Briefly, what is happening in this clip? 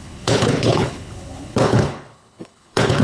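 Brass-headed hammer tapping the glass screen of an iPhone 8 Plus.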